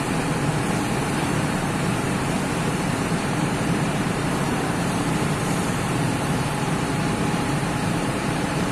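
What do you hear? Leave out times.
Truck engine running steadily, driving the hydraulic pump while the dump trailer's telescopic cylinder lifts the tipper body.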